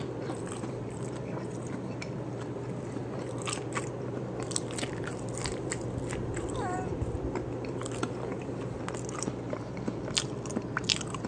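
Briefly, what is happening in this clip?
Mouth chewing and biting a taco bowl in a hard taco shell: irregular sharp crunches and wet mouth clicks over a steady low hum.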